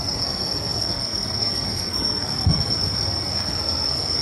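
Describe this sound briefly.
Crickets chirring steadily.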